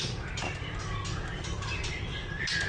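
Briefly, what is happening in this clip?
Caged white-rumped shama moving about its cage.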